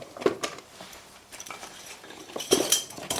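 Diving weight plates knocking and clinking together as they are handled, a few sharp knocks with the loudest cluster about two and a half seconds in.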